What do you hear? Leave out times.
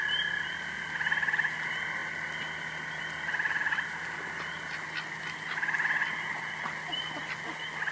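Night chorus of frogs: long, steady trills overlap and take turns, with a faster pulsing call above them.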